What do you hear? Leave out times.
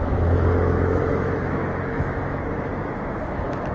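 Wind rushing over the camera microphone of a moving bicycle.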